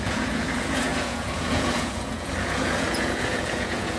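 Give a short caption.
An engine running steadily.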